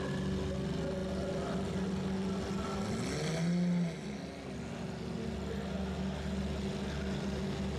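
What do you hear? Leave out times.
Several supercar engines idling and moving off at low speed together.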